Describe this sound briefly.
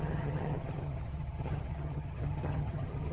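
Steady low rumble of a car being driven, engine and road noise, with small swells in loudness.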